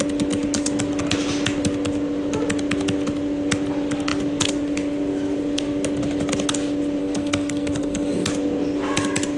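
Typing on a computer keyboard: a run of irregular keystroke clicks, some sharper than others, over a steady low hum.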